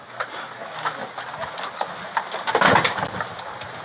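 Handling noise of a body-worn camera on a moving officer: footsteps and gear lightly knocking and rustling, with one louder thump about three seconds in.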